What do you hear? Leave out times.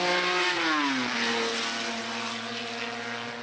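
BMW 3.0 CSL Group 2 race car's 3.2-litre straight-six accelerating hard.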